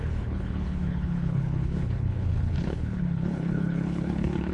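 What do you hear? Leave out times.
Honda Super Cub C125's single-cylinder four-stroke engine running through a Yoshimura GP-Magnum Cyclone aftermarket muffler while riding. The exhaust note climbs and falls as the bike accelerates and eases off, with several brief drops in the sound.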